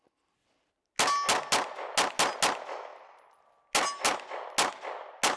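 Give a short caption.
Canik MC9 L 9mm pistol fired in rapid strings: a quick run of about seven shots, a short pause, about eleven more.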